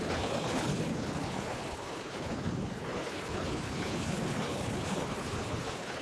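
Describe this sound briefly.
Small sea waves washing onto the shore, with wind buffeting the microphone.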